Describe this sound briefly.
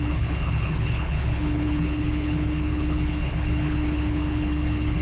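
Towbarless pushback tractor's engine running loud and steady under load, heard from its cab while pushing back an Airbus A320.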